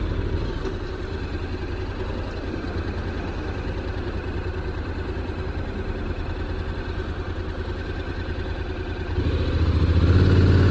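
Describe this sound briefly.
Honda NC750X motorcycle's parallel-twin engine running at low revs with an even pulse while the bike rolls slowly.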